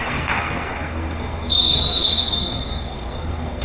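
Referee's whistle blown once in a single steady high blast of about a second and a half that tails off, the signal that authorises the next serve in volleyball.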